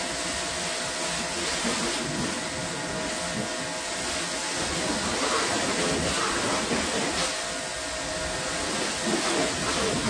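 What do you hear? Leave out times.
Electric pressure washer running: a steady motor-pump hum under the loud hiss of the high-pressure water jet spraying a car.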